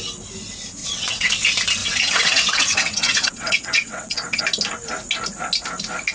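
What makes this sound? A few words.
frying oil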